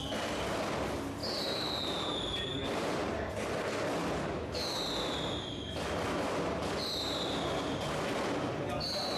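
Murmur of people talking in a room, with a high-pitched whistle that slides down in pitch over about a second. The whistle repeats every two to three seconds.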